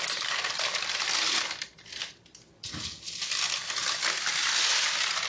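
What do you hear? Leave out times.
Baking paper crinkling and rustling as it is folded over a seed-coated rolled sandwich and pressed down.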